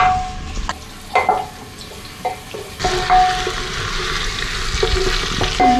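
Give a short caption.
Wooden spatula and spoon knocking and scraping against a metal pressure-cooker pot, each knock ringing briefly.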